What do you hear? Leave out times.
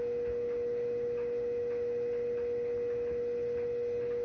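A steady humming tone at one unchanging pitch.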